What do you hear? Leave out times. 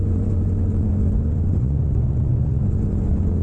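Yamaha MT-07's parallel-twin engine pulling steadily in fifth gear at highway speed, heard from the rider's seat without wind noise.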